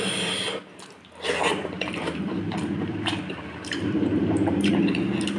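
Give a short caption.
Close-up eating sounds: fingers squishing and mixing rice and fish curry on the plate.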